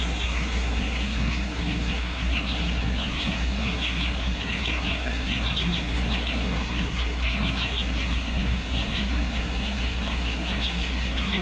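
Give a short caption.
A flock of young chickens peeping and cheeping in many short, high calls, over a steady low hum.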